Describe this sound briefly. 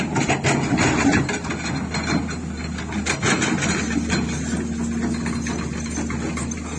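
Tata Hitachi 210 Super crawler excavator's diesel engine running steadily as its bucket digs into rock and mud debris.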